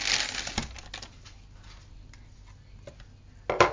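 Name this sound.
plastic packaging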